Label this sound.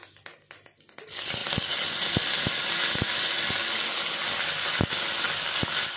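frying oil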